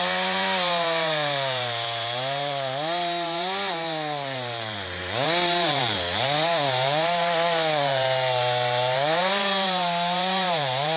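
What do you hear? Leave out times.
Old Husqvarna two-stroke chainsaw running at high revs while sawing into a big tree trunk, its pitch repeatedly dipping and recovering as it bogs in the cut. The chain is dull, so the saw labours through the wood.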